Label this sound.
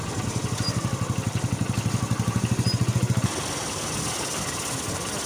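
motorcycle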